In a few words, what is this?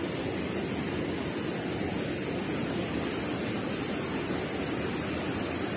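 waterfall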